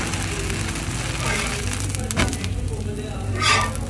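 Dosa batter sizzling on a hot griddle, the hiss easing off partway through; a sharp click a little after two seconds in and a short, louder scrape near the end as a spatula slides under the dosa to lift it.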